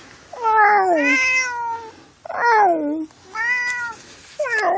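Domestic cat meowing four times in a row. The first meow is long and drawn out, the next two fall in pitch, and the last is short.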